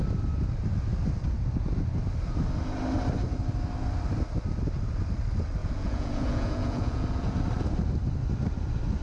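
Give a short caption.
BMW R1150GS's air/oil-cooled flat-twin boxer engine under way.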